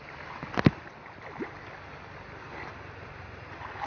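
Steady hiss of river water, with some wind on the microphone, broken by one sharp knock or slap about a second in and a fainter one shortly after.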